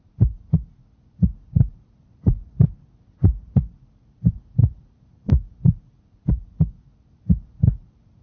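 Slow heartbeat, a lub-dub pair of thumps about once a second.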